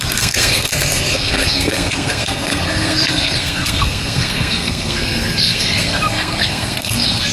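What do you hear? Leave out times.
Small cooked crabs being cracked apart by hand and chewed: faint, sharp, irregular clicks and crunches of shell, a few at a time with short gaps.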